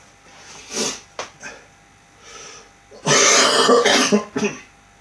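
A man coughing into his fist: a fit of several harsh coughs close together, starting a little under three and a half seconds in and lasting about a second and a half. The coughing comes from a chest infection.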